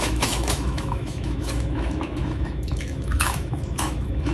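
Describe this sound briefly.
Close-miked eating of loaded tortilla-chip nachos: irregular sharp crunches of chips being bitten, with chewing between them.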